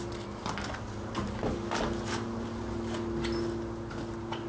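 A few sharp clicks and knocks among loose debris, over a steady low hum.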